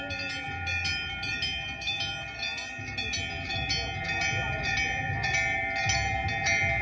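Hanging temple bells rung by hand, struck over and over a few times a second so their tones keep ringing on and overlap, over a low rumble.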